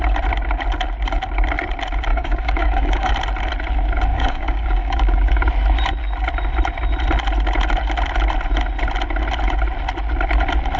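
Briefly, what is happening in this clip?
Kona Coiler mountain bike riding fast down a rough dirt trail, heard from a handlebar-mounted GoPro: steady wind rumble on the microphone with constant rattling and knocking of the bike and camera mount over the bumps.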